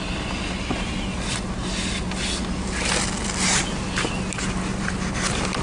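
Leather gloves and a fur coat rustling, rubbing and creaking with scattered small clicks, the sharpest about five and a half seconds in, over the steady low hum of the car idling.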